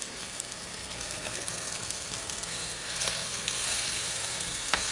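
Diced eggplant frying in hot olive oil in a pan: a steady sizzle that grows louder in the second half as the pieces are moved with a spatula. There is a sharp click near the end.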